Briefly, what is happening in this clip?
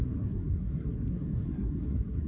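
Boeing 737-700 cabin noise during the takeoff roll and liftoff: the CFM56-7B engines at takeoff thrust make a steady, deep, loud rumble.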